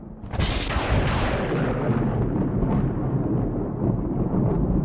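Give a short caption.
Thunder.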